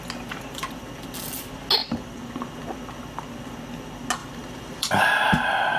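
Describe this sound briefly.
Close-miked chewing and biting of braised pig's trotters (jokbal), with many small wet mouth clicks over a steady low hum.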